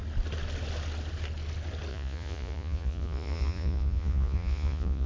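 Strong wind buffeting the microphone: a heavy, steady low rumble with a rushing hiss over it.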